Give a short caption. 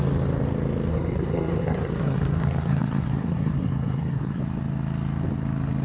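Walker R21 ride-on mower running steadily while mowing.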